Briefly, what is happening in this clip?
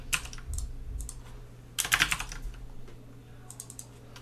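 Computer keyboard typing in several short bursts of rapid keystrokes.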